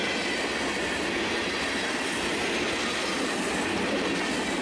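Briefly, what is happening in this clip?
Freight train of open-top hopper cars rolling past at close range: steel wheels running over the rails in a steady, dense rumble, with a thin high squeal held throughout.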